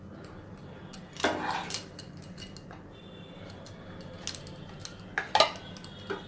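Flat spatula scraping and knocking against a small glass bowl and a nonstick pan while soft semolina halwa is packed into the bowl. There are scattered clinks and knocks over a faint low hum, with one cluster about a second in and the loudest near the end.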